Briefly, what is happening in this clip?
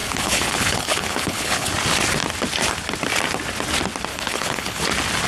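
Rain falling steadily, close drops landing as a dense run of sharp taps over an even hiss.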